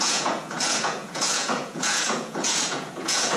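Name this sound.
ratchet wrench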